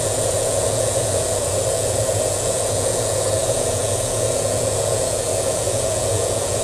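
A steady, unchanging hum and hiss of a running fan or motor, with no distinct events standing out.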